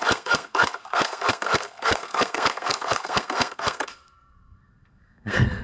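Spartan Imports T21 airsoft gun firing single shots in quick succession, about five sharp cracks a second, stopping about four seconds in. A short thump follows near the end.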